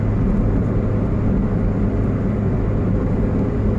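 Steady road and engine noise inside a car's cabin as it drives along a highway, a constant low rumble with no sudden changes.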